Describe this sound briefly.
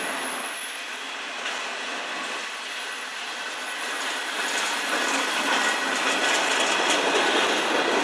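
Freight cars of a passing CN manifest train rolling over the rails: a steady wheel-on-rail rumble and clatter with a faint high wheel squeal.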